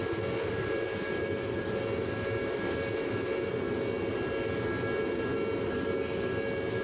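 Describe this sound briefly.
Japanese level-crossing warning bell ringing on and on beside an Odakyu Odawara Line electric train that is standing at the crossing, with the train's equipment humming underneath.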